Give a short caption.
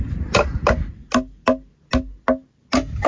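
Gloved hands scraping and rubbing in loose soil while digging a planting hole and setting a seedling.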